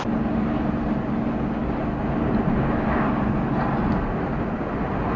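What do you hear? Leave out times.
River water rushing through a narrow gorge, a steady roar.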